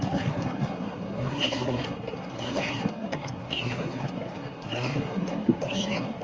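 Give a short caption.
Sany SY50U mini excavator's diesel engine running steadily under digging load, with creaks and short squeaks from the moving arm and a few sharp knocks of the bucket.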